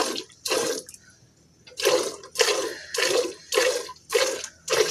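Cow being milked by hand: jets of milk squirting into a steel bucket partly full of milk, one short squirt with each squeeze, nearly two a second, with a brief pause about a second in.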